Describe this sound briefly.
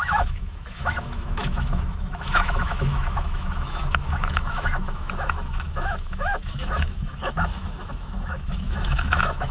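Motorized outrigger fishing boat under way: the engine drones steadily, with water and wind rushing past the hull.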